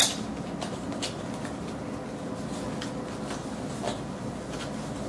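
Hands working at the top flap of a cardboard retail box: one sharp tap just after the start, then faint scrapes and light taps of fingers on the cardboard as the hard-to-open box is pried at.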